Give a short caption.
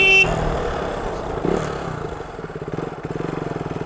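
Motorcycle engine dying down as the bike slows.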